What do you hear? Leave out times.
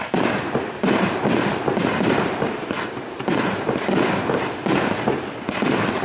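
Vulcan 'Poisonous Spider' multi-shot firework going off.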